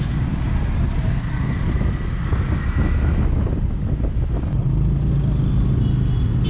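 Motorcycle riding in city traffic, heard from the bike itself: the engine runs under a steady heavy low rumble of wind and road noise on the microphone. A brief high beep comes near the end.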